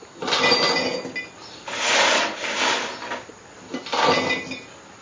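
Handfuls of toasted pecans dropped through a plastic funnel into a glass half-gallon mason jar, rattling and clinking against the glass, in three bursts.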